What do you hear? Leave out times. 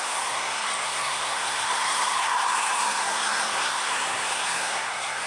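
Hino RK8 coach driving past.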